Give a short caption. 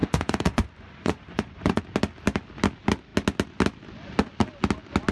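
Fireworks display.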